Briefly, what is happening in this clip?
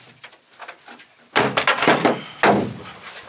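Knocks and thumps of a large plywood panel being shoved and knocked into place against a boat hull.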